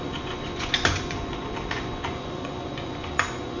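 Keys being typed on a computer keyboard: a scattered run of irregular clicks, a few of them sharper, about a second in and near the end.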